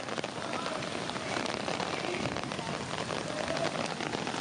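Heavy rain falling on an open umbrella held overhead: a dense, continuous spatter of drop hits over a steady hiss of downpour.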